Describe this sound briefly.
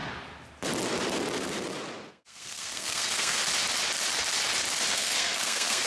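Fireworks crackling densely, with many small sharp pops, in several clips spliced together.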